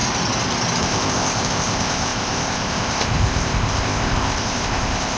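Steady background noise, with a low steady hum joining about three seconds in and a brief hiss just before the end.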